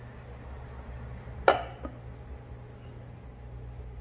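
A ceramic plate gives a single sharp clink about one and a half seconds in as it is handled, over a low steady hum.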